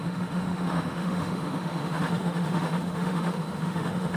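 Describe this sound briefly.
Metal lathe running steadily while its cutting tool turns down the welded joint on an axle shaft, machining the weld flush.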